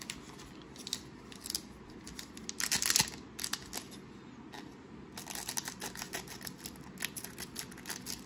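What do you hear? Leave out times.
Scissors snipping the tops off plastic hockey-card pack wrappers, the wrappers crinkling as they are handled. The snips and crackles come in three bursts, with quieter handling between them.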